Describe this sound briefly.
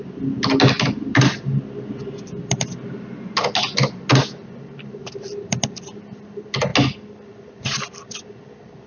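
Computer keyboard keystrokes: scattered key presses, some in quick runs of two to four, with pauses between, as new numbers are typed in. A faint steady hum lies underneath.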